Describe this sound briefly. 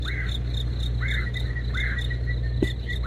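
Outdoor insect chorus: a steady, fast-pulsing high trill throughout, with scattered short bird chirps.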